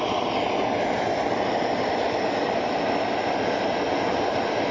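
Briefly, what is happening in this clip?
Hand-held gas torch burning with a steady rushing flame, played on a copper boiler to heat the filler bushing for silver soldering. Its tone shifts slightly a couple of times as the flame moves over the work.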